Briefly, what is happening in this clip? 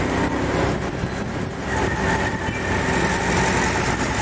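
Busy road traffic: a steady din of vehicle engines and tyres, with horns sounding now and then.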